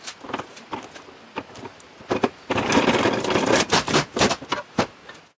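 Steel gear shafts, gears and shift rails clinking and knocking against each other and the transmission case as they are worked up out of a manual transaxle together, with a dense run of metal clatter in the middle. It cuts off suddenly near the end.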